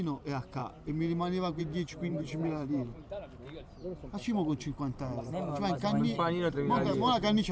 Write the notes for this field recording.
Ogni giorno i ragazzi della borgata si ritrovano alle panchine davanti al campo da calcetto. Più o meno a qualsiasi ora c'è qualcuno. Parlano, discutono, ridono, commentano i fatti della borgata e quello che succede nel mondo e nella loro vita.